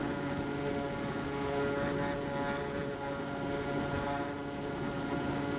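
Small R/C flying wing's motor and propeller running in flight, heard from the camera on board: a steady whine with a stack of pitched tones that holds its pitch, over rough wind noise.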